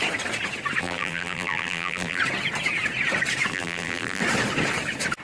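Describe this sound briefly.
A large flock of chickens clucking and chattering continuously.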